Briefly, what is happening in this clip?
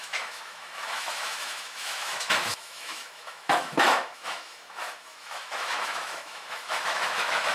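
Paintbrush strokes scratching along the bars of a window frame as paint is brushed on.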